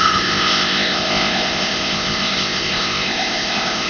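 Electric fan on a coal forge running steadily: an even rushing hum with a few faint steady tones.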